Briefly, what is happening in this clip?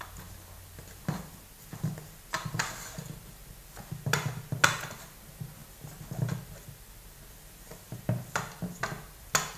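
Scattered light clicks, taps and short rustles of hands handling the small DC motor and plastic brush-head parts of a Deerma VC25 cordless vacuum, with electrical tape being wrapped around the motor's wires.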